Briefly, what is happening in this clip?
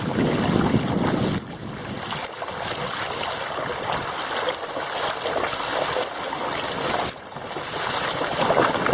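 Water rushing and splashing around a small camera sled skimming the surface, with wind on the microphone. The rush surges and drops away briefly a few times.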